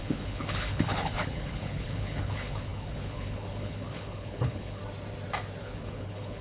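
A steady low background hum, with a few short, soft clatters and rustles as sliced goose and pickled mustard greens are handled in a plastic takeaway tub.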